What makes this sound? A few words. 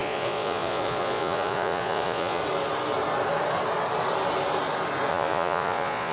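gas torch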